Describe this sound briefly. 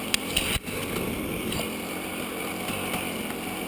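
Dirt bike engine running as it climbs a rough, brushy trail, the throttle opened and eased off again and again so the engine note swells and falls. A few sharp knocks are heard along the way.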